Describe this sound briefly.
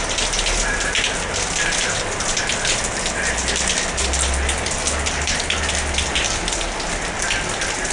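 Heavy rain falling steadily.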